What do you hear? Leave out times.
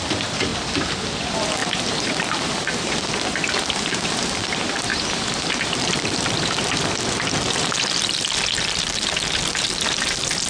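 Battered handmade Korean fried foods (twigim) deep-frying in hot oil, with a steady sizzle and frequent sharp clicks.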